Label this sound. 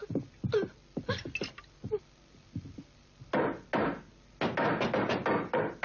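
hammer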